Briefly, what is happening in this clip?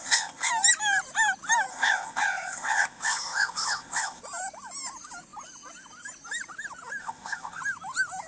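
Several street dog puppies whimpering and crying, short high cries overlapping one another.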